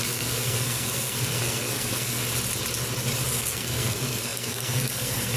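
Sliced onions sautéing in oil in a wok with a steady sizzle, over a low steady hum.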